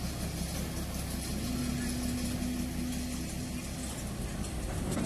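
Recovery truck's engine running steadily at idle, a low rumble with a faint steady tone. A short loud burst cuts in about four and a half seconds in.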